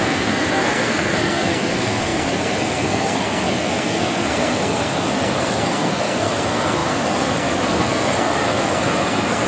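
Steady rush of the Tirathgarh waterfall running in full monsoon flow, a constant even wash of water noise.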